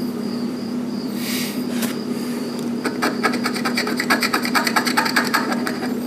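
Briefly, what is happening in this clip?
A scratch-off lottery ticket being scratched.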